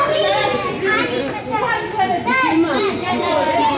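Young children's voices chattering and calling out as they play and run about in a large hall.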